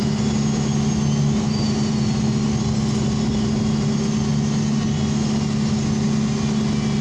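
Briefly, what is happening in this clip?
ENC city bus heard from inside the passenger cabin while driving: a steady engine and drivetrain hum with road noise and a faint high whine.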